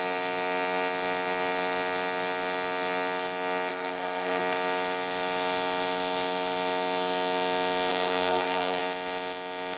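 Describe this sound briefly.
Welding arc on an aluminum pipe: a steady electric buzz with a hiss above it, running without a break.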